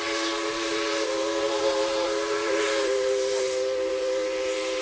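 Steam locomotive whistle blowing one long, steady blast, its pitch wavering briefly a couple of times.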